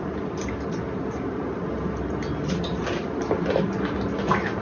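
Wet chewing and mouth sounds from eating chocolate, with scattered small clicks and smacks over a low steady background.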